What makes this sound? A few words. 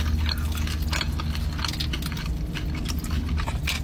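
chewing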